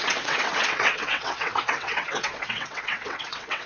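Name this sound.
applause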